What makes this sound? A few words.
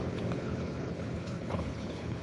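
outboard motor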